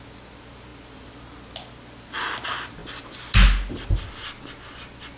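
Computer mouse clicking a few times, with a short rustling noise, then a heavy thump with a deep boom about three seconds in and a lighter knock just after.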